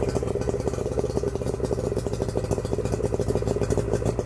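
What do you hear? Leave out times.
2001 Yamaha 60 hp two-stroke outboard motor running steadily, just after starting, with an even, rapid beat. The owner says it runs great with no issues.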